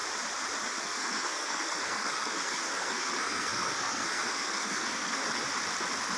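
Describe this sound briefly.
Waterfall water rushing in a steady, even roar that does not change.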